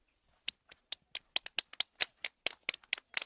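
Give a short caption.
A small group of people clapping.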